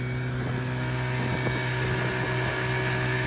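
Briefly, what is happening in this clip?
Small outboard motor pushing an aluminium jon boat, running at a steady higher speed after being put in gear.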